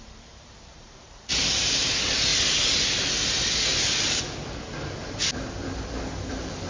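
Compressed-air paint spray gun spraying: a loud steady hiss that starts suddenly about one and a half seconds in and lasts about three seconds, then a short second burst, with a lower steady rush continuing after.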